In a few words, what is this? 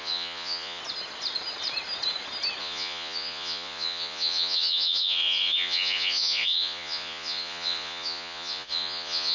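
bird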